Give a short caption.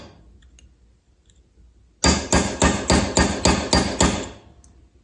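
Claw hammer striking a steel pin punch to drive a pin into a 6F55 front differential case, metal on metal.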